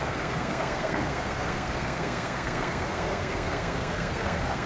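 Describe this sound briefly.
Steady rain falling on trees and grass, an even hiss with no breaks.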